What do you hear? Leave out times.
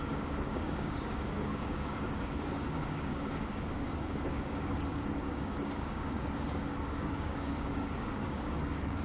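Keisei 3050-series electric commuter train running steadily at speed, heard from inside the driver's cab: continuous running noise of wheels on rails with a faint constant hum.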